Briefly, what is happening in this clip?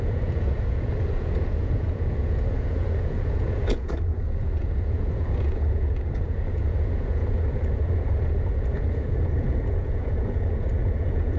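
Steady low rumble of a bicycle ride along city streets.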